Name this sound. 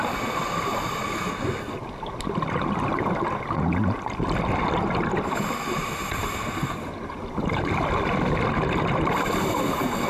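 scuba bubbles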